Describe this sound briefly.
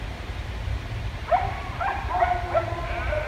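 Dogs barking in the distance.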